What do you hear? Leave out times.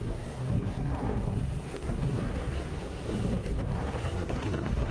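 Wind buffeting the microphone over the steady low rumble of a vehicle driving along a road.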